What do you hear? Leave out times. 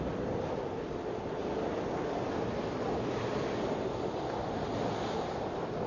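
Heavy storm surf breaking and churning, with wind buffeting the microphone.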